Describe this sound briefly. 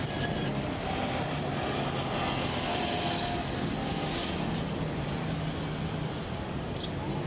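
Diesel train engine running, a steady low hum under a loud rumble.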